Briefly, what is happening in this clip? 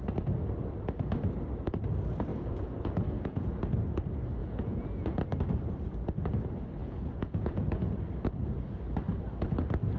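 Aerial fireworks shells bursting in quick, irregular succession, many sharp cracks and booms over a steady din.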